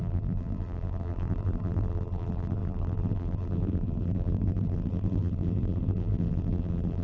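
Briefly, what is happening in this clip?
Kymco Agility 50 cc scooter engine running at a steady cruising pitch while riding, with wind buffeting the microphone and road rumble underneath.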